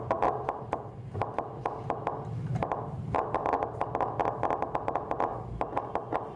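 Repaired loudspeaker driver crackling and popping as a battery is held to its terminals, testing the rebuilt voice coil and cone. It comes in several bursts of about a second each, full of sharp clicks.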